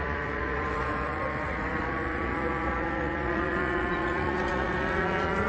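Electric motor whine of an automatic light-rail (LRT) train, heard from inside the front car, climbing slowly and steadily in pitch as the train pulls away and gathers speed, over a low running rumble.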